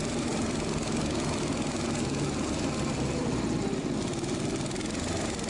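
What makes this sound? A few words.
snow tug engine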